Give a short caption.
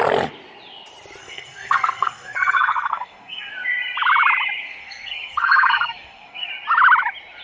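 A run of different animal calls.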